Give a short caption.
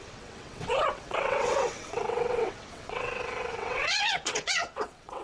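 Kitten yowling during a play-fight with a puppy.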